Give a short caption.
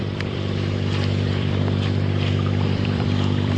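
A boat motor running at a steady, unchanging pitch, with water slapping and splashing against an inflatable boat's hull in short knocks, and wind on the microphone.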